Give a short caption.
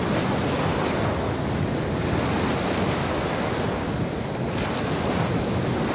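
Wind-driven waves washing and breaking against a sloping concrete reservoir bank, with wind rumbling on the microphone.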